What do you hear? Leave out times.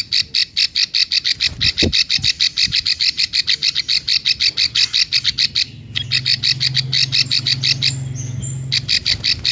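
Female prenjak sawah (a prinia) giving its long 'ngekrek' klik call: long runs of rapid, dry clicks that stop for short pauses and start again.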